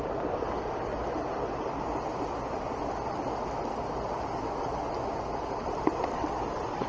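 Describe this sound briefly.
Steady rush of water from a small waterfall spilling into a pond.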